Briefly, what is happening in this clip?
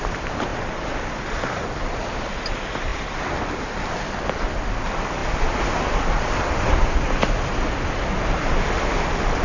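Waves breaking and washing against the granite boulders of a jetty, a steady surf wash, with wind buffeting the microphone.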